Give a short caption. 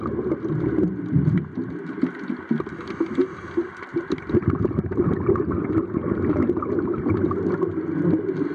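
Water noise recorded underwater: a steady, muffled rushing and gurgling with many small clicks scattered through it.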